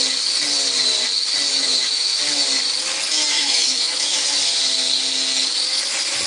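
Hand-held angle grinder running with a steady high whine as its disc shapes a carved wooden piece, with a lower tone underneath that keeps sliding down in pitch.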